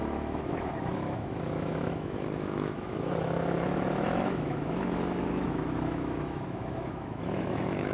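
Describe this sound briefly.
Dirt bike engine running under load on the trail, its revs climbing and dropping again and again with the throttle.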